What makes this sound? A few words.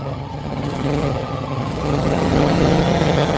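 golf cart engine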